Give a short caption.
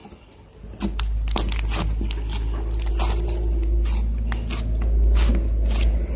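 Handmade slime being squeezed and stretched by hand, giving many short wet clicks and pops.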